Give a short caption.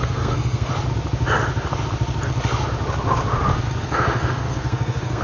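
Honda CRF single-cylinder four-stroke dirt bike engine idling low and steady.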